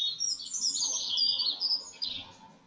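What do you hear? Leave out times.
A small songbird singing.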